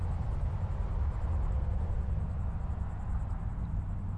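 Wind buffeting the microphone as a steady low rumble, with a faint insect buzz pulsing rapidly and evenly high above it.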